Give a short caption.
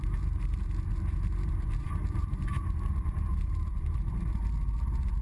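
Honda Foreman ATV's single-cylinder engine running on the move, heard from a camera mounted on the machine, over a constant heavy low rumble; its pitch rises and falls gently with the throttle.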